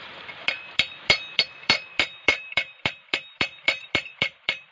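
Small hand hammer striking a polished metal mug held on an iron rod, a quick even run of ringing metallic taps, about three a second, starting a little under a second in. The strikes are hand-hammering a dimpled decorative finish into the mug's surface.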